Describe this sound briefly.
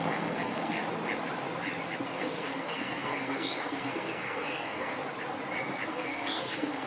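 Waterfowl calling in short, scattered notes over a steady rush of flowing water.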